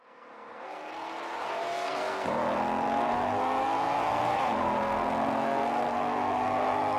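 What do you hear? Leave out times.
Ford Shelby GT500's supercharged 5.2-litre V8 accelerating hard, its note climbing steadily.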